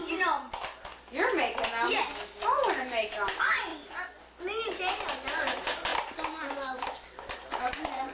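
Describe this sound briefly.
Children's voices chattering, with scattered light clicks and taps throughout.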